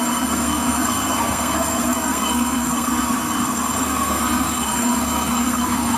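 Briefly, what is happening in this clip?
Automatic kitchen-towel rewinding and edge-embossing machine running at steady speed: a steady mechanical hum with high, steady whining tones.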